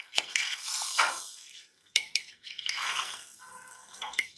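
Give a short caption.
A metal spoon scraping and clattering against a large aluminium cooking pot while duck curry and rice are stirred together. It comes in irregular bursts with a few sharp clinks.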